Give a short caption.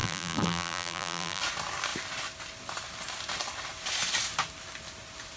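Rustling of a winter glove and jacket as a glove is pulled on and the wearer leans down to rummage near the floor.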